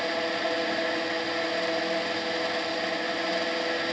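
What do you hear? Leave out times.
Tetras ultralight aircraft's engine and propeller running steadily in flight: a constant drone with several steady tones over a hiss.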